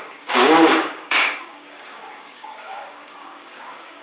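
A loud, breathy, half-voiced exhale lasting about half a second, followed soon after by a single sharp knock.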